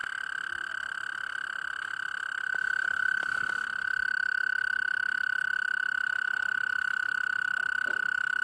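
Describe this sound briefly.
A loud, steady, high-pitched call from a night-calling animal.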